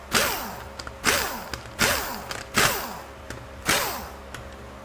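Power tool with an 8 mm socket spinning the valve body bolts out of a 4R100 transmission, in five short bursts, each one spinning down with a falling pitch.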